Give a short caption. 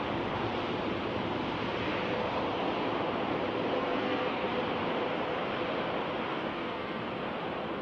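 Jet airliner engines: a steady rushing roar with a faint steady hum underneath, slowly fading.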